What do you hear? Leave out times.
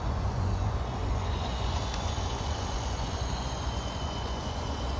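HO-scale model steam locomotive running along the track, a steady low motor hum and rumble of its wheels on the rails.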